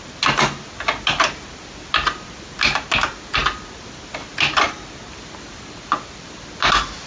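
Keystrokes on a TRS-80 Model 1 keyboard: about fifteen separate clicks at an uneven typing pace, the loudest keystroke near the end.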